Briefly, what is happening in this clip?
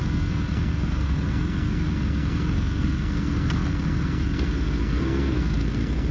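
BMW S 1000 R inline-four motorcycle engine running steadily while riding.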